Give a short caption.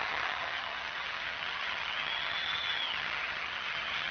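Concert audience applauding on a 1938 live recording, with high rising-and-falling whistles breaking through the clapping again and again.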